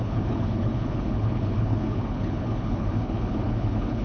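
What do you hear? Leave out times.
Fendt 724 tractor started from inside its cab.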